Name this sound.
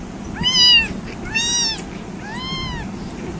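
kitten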